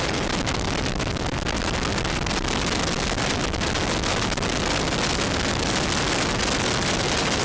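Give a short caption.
Sport motorcycle at track speed: loud wind rushing over the microphone.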